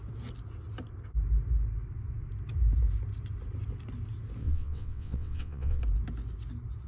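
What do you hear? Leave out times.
Clicks and rattles of a plastic wiring connector as a car's turn-signal flasher module is unplugged from under the dash and a replacement flasher relay is fitted, with a few sharp clicks and dull low thumps from the handling.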